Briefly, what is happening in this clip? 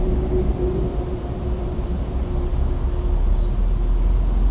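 Wind buffeting the GoPro microphone on a landed FPV drone, a steady low rumble.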